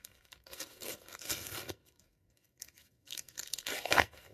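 A Topps sticker packet's wrapper being torn open by hand and crinkled, in two rustling bursts with a short pause between.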